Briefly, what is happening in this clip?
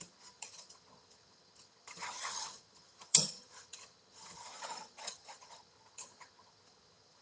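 Handheld hole punch snapping through cardboard in sharp clicks.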